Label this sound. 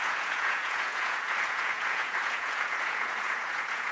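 audience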